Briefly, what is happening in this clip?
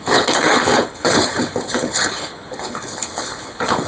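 Empty dog food bag crinkling and rustling as a small dog moves around inside it, pushing it across carpet.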